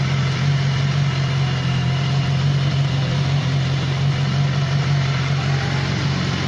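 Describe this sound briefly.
BMW S1000RR inline-four engine idling steadily through its Scorpion aftermarket exhaust.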